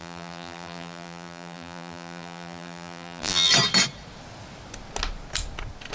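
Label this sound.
air rifle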